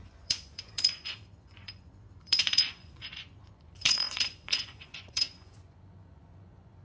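Small metal bowl clinking against the floor as a hamster carries and bumps it along: several short clusters of sharp knocks with a bright ring after each.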